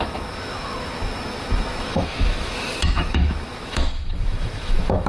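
Hammer striking a centre punch held on a drilled-out screw in an intercooler's mounting tab: a handful of irregular, sharp metallic taps, the hardest about three and four seconds in.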